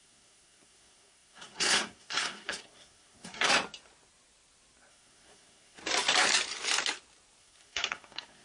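Hard objects shifted and knocked about while rummaging through a pile of junk: four short bouts of clattering and scraping, the longest about two-thirds of the way through.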